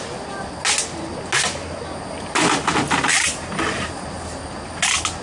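Bamboo being knocked and struck: a series of sharp, hollow cracks. Single strikes come near the start, about a second in and at one and a half seconds, then a quick run of knocks around the middle and two more near the end.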